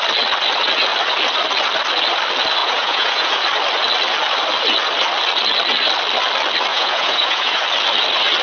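Steady road and wind noise of a car driving along a tarmac road, heard from inside the moving vehicle, with no separate engine note or horn.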